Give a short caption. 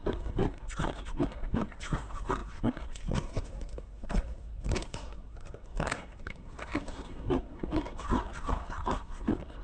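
Thin sheet of balloon ice being bitten and chewed: continuous crunching and crackling, with many sharp cracks close together.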